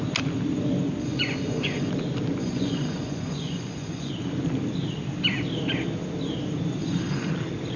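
A bird calls over and over with short downward-sliding chirps, about two a second, over a steady low outdoor rumble. A single sharp click about half a second in is the loudest sound.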